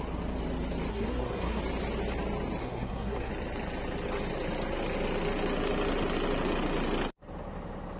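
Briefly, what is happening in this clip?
Diesel engine of a semi-truck tractor unit running steadily at low revs, heard in several joined takes.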